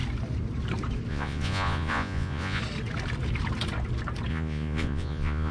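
Steady low rumble of wind buffeting the microphone, with scattered clicks and knocks; the loudest is a sharp clack about two seconds in.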